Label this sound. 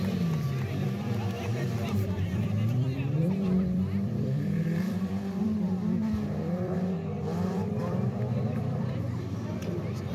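race car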